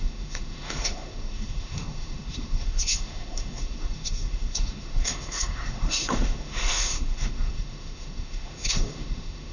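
Magazine paper being torn by hand into small pieces: soft short rips and crinkles scattered throughout, with a longer rip about six and a half seconds in.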